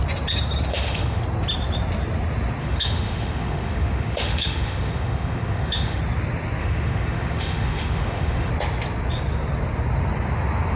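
Night-time outdoor ambience: a steady low rumble, with short, sharp, high chirps every second or two.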